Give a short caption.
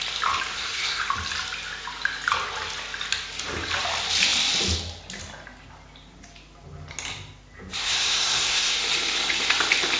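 Bathroom sink tap running, with water splashing as shaving lather is rinsed off the face.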